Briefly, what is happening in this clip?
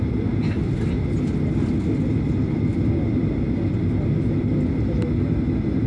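Airliner's jet engines running at idle, heard inside the cabin.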